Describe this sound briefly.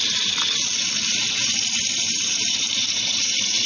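Tap water running in a steady stream into a stainless steel pot of chicken skins, filling the pot.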